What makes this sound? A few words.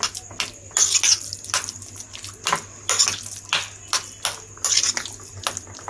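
utensil on plate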